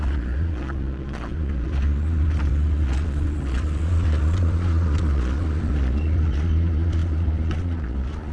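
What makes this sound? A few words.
footsteps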